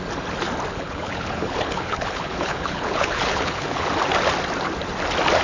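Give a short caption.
River water lapping and splashing in repeated surges over a steady rushing background.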